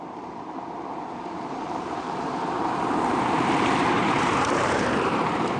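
A Toyota car approaching and driving past on a coarse road surface. Its tyre and engine noise grows steadily louder to a peak about three and a half to four and a half seconds in, then eases off a little as it moves away.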